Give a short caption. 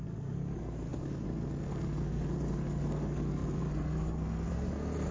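TVS NTorq 125 scooter's single-cylinder engine running as the scooter pulls away from a standstill and rides slowly along a rough lane, the engine note rising and falling slightly with the throttle.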